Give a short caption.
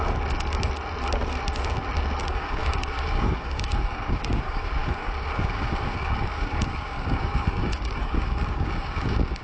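Steady wind rumble buffeting the microphone of a camera mounted on a fixed-gear racing bicycle at race speed, with road noise and scattered sharp clicks and rattles from the bike.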